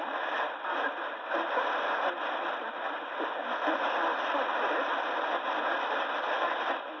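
Roberts R861 portable receiver playing Radio New Zealand International's shortwave AM signal through its loudspeaker: a weak-signal voice half-buried in steady static hiss, with the narrow, tinny sound of AM reception.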